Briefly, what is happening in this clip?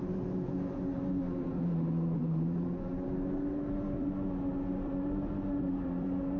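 Jet ski engine running steadily under way, a droning note over a constant rushing noise.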